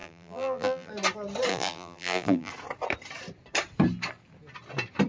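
Sharp metallic clinks and knocks of an iron digging bar and sledgehammer against rock, with broken stones knocking together as they are shifted, in an irregular series of strikes.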